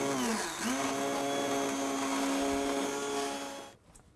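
Hand-held immersion blender running in a saucepan of clementine sauce as a steady motor whine. Its pitch dips and recovers under load under a second in, and it switches off about four seconds in.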